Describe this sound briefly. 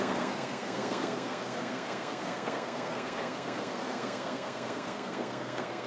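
Steady rain falling, a continuous even hiss with a few faint drop ticks.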